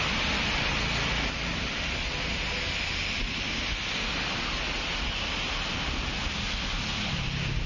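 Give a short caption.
Steady rush of wind buffeting the microphone, with rain and tyre noise from a vehicle moving on a wet road and a low engine rumble underneath.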